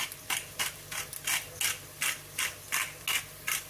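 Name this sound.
pepper grinder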